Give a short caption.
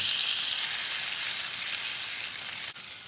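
Ribeye steak sizzling in hot olive oil in a ceramic-coated camping skillet, a steady high hiss.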